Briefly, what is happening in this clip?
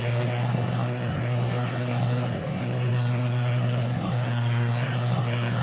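Tractor engine running steadily at a low pitch. Its note shifts a couple of times.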